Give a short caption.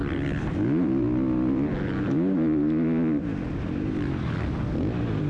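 Husqvarna FC 450's single-cylinder four-stroke engine revving hard and dropping back over and over as the motocross bike is ridden around the track, heard from a camera mounted on the bike or rider.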